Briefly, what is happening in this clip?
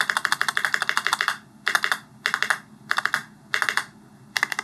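Typing on a mechanical keyboard with lubed JWICK Aloe 67 g tactile switches on an aluminium plate under GMK keycaps.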